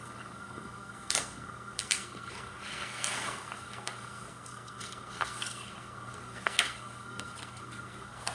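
Vinyl LPs and a shrink-wrapped record jacket being handled on a wood floor: a few short taps and clicks, one longer rustle as the jacket and paper inner sleeves are slid about, and the sharpest click near the end as a record is lifted out of its sleeve. A steady faint hum runs underneath.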